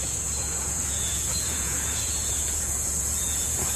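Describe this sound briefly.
Steady high-pitched drone of an insect chorus, unbroken throughout.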